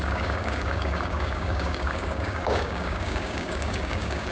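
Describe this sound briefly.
Curry noodle broth bubbling in an electric hot pot: a steady fine crackle of small bubbles over a low hum.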